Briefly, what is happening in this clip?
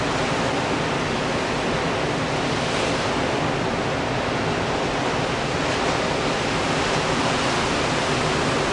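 Pacific Ocean surf breaking over a rocky shoreline: a continuous, steady rush of waves and white water, swelling only gently, with no single distinct crash standing out.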